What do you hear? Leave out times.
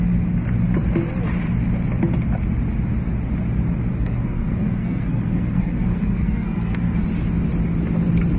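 A dog scrabbling and pawing at an old rubber car tyre on icy, muddy ground: scattered light scuffs and taps, with a few sharper clicks, over a steady low hum.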